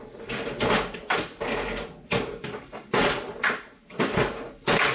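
Table football (foosball) in play: about a dozen irregular sharp clacks and knocks as the hard ball is struck by the rod figures and the rods are pushed and spun.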